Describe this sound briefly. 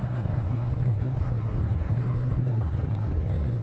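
Steady, loud low rumble with a faint hum, unbroken throughout.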